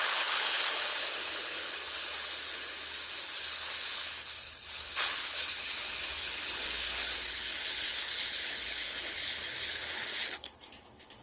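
Loud, steady hiss of a carbonated drink foaming up out of a glass bottle held in the mouth, cutting off abruptly about ten and a half seconds in.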